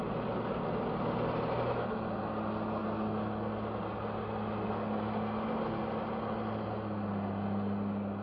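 Jet ski engine running steadily under throttle, driving the water jets of a flyboard through its hose; the engine note shifts slightly about one and a half seconds in.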